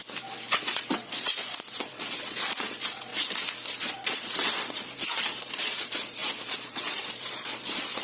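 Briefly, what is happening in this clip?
Bubble wrap and clear plastic film crinkling and crackling as they are pulled open and peeled off a small cardboard box. The crinkling is continuous.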